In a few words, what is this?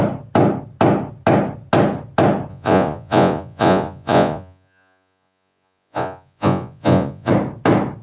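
hammer, drill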